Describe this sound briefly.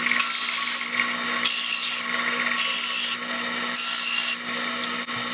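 A few light wooden clicks.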